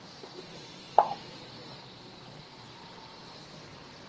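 A man drinking from a plastic cup: one short, sharp pop about a second in, with a fainter one just after, over quiet room hiss.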